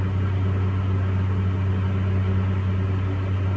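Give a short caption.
Steady low hum with a faint even hiss underneath, unchanging: background room hum.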